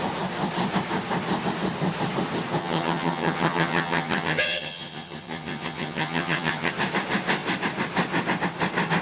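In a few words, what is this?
steam locomotive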